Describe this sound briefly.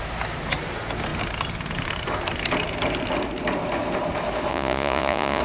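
Sailboat winch cranked by hand while a sail is hoisted, its pawls ratcheting in a fast, even clicking.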